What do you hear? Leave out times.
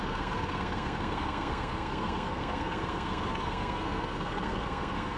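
Fire trucks' diesel engines running steadily.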